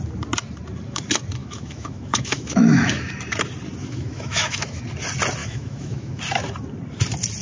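Small cardboard product box being opened by hand and its inner tray slid out: a run of light clicks, scrapes and rustles, with one louder bump about two and a half seconds in.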